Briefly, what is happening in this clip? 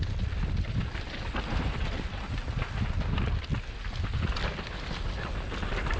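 Wind buffeting a helmet-mounted camera's microphone with a deep, uneven rumble, over the clatter and knocking of a mountain bike descending rough trail at speed.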